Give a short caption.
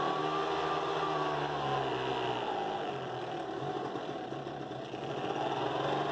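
Ryobi BP42 backpack blower's two-stroke engine and fan running on choke, with both carburetor mixture screws set 1.5 turns out.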